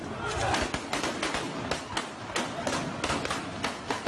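Gunshots in a rapid, irregular string, several a second, with people shouting.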